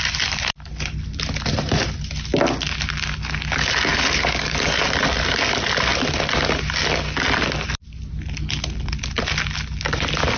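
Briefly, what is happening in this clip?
Chunks of dried cornstarch crushed and squeezed in a hand: a dense run of fine crunching and crackling as the brittle crust crumbles to powder.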